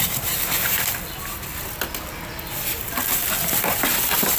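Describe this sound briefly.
Cardboard box flaps being pulled open and bubble-wrap packing rustling and crinkling as a wrapped speedometer assembly is lifted out.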